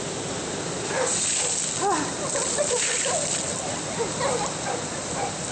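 A dry bag of ice water emptied over a person: a splashing pour starting about a second in and lasting about a second, over the steady rush of a stream. Short gasps and voices follow.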